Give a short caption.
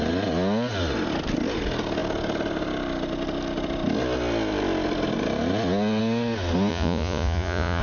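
Dirt bike engine under riding load, revving up and dropping back again and again as the throttle is worked and gears change.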